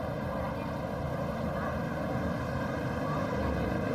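Steady low rumble of street traffic, vehicle engines running, growing a little louder near the end.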